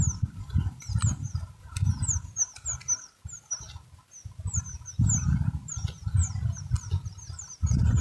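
Nestling songbirds begging from a cliff-crevice nest: rapid thin high chirps, several a second, each a short downward slide. Irregular low thumps and rumbles sound underneath and are the loudest part.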